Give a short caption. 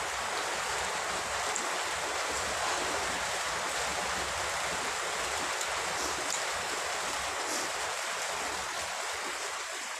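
Rain falling.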